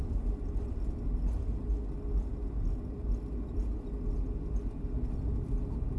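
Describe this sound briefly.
Cabin noise inside a Boeing 737-300 rolling out after landing and slowing to taxi speed: a steady, loud low rumble from the wheels, airflow and CFM56 engines, heard over the wing.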